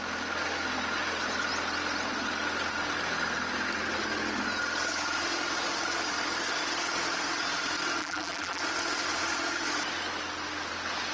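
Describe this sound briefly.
Boat outboard motor running steadily at low speed, under a constant hiss of water rushing past the hull and wind.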